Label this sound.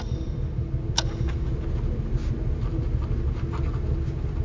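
clock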